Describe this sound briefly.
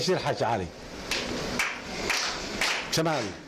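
Scattered hand clapping, about a dozen sharp claps at irregular intervals, between short phrases of a man's voice over a microphone.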